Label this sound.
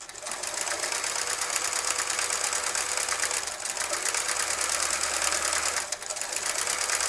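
sewing machine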